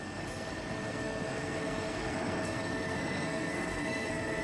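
Southeastern class 375 Electrostar electric multiple unit pulling out past the platform: a steady mechanical rush of motors and wheels with a constant high whine, growing slowly louder.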